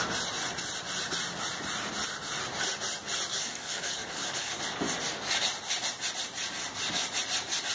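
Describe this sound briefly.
Waterproof sandpaper rubbed by hand back and forth over the wet, painted steel of a refrigerator door: a steady scrubbing noise that swells and dips with the strokes. The sanding takes down old paint and rust blisters until the surface is smooth.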